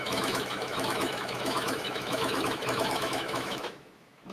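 Sewing machine stitching through pieced leather scraps, running steadily, then stopping about four seconds in.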